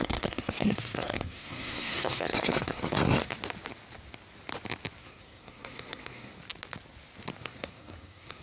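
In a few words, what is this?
straw rustling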